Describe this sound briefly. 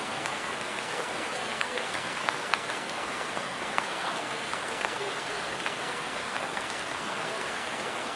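Steady rain falling on jungle leaves.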